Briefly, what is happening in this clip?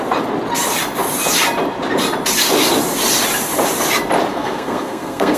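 Railroad cars rolling along the track: a steady rushing rattle with frequent clicks and clanks from the wheels and couplings.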